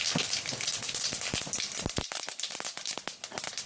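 Mustard seeds spluttering in hot coconut oil in a kadai: a sizzle with many sharp, irregular pops as the seeds crackle, the tempering stage of the cooking.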